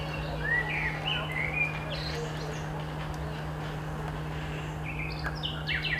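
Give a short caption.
A songbird singing two short phrases of quick chirping notes.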